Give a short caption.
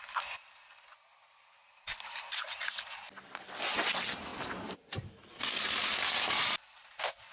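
A car tyre rolling over and crushing objects one after another, heard as a string of about a dozen short cracking, crunching and popping sounds.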